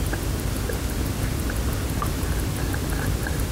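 Seagull ST3600 hand-wound watch movement ticking faintly and evenly at about five beats a second, its balance and escapement running. A few small, irregular clicks come from the steel screwdriver turning in the balance-cock screw, the sharpest one near the end.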